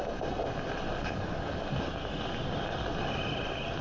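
Steady hiss and rumble from the worn soundtrack of a late-1950s black-and-white film, with no clear sound event standing out.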